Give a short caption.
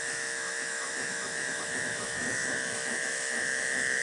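Corded electric dog clippers fitted with a #10 blade buzzing steadily as they shave under a dense mat at skin level in a dog's curly coat.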